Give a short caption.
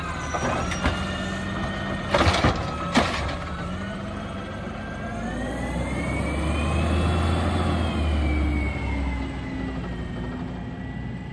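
Automated side-loader garbage truck at work: the hydraulic arm whines with gliding pitch as it lifts and empties a wheeled trash cart, with several sharp clanks and bangs from the cart and arm, over the steady running of the diesel engine.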